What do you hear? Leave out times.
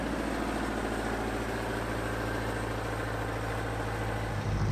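Fortschritt ZT tractor's four-cylinder diesel engine running under load while pushing snow with a front blade.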